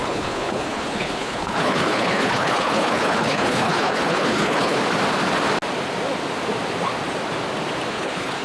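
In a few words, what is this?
stream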